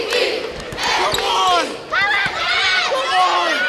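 A basketball bouncing on a hardwood gym floor, with high-pitched shouts and cheers from a crowd of children.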